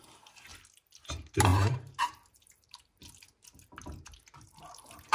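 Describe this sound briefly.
Thick pasta in a creamy pecorino sauce being stirred and tossed with a metal spoon and fork in an aluminium pan: short, scattered wet, sticky stirring sounds with a few light scrapes and clicks of metal on the pan.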